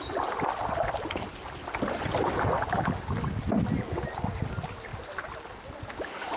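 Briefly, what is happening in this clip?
Canoe paddle strokes dipping and pulling through river water, with water lapping at the hull in irregular splashes.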